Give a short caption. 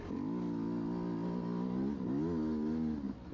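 Beta RR 200 two-stroke enduro motorcycle being ridden hard, the engine revving up and down again and again as the throttle opens and closes.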